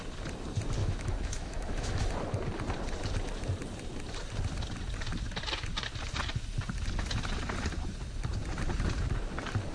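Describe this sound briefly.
Wind buffeting the microphone of a camera on a mountain bike descending a rocky dirt trail: a steady low rumble with the crunch and rattle of tyres over loose stones.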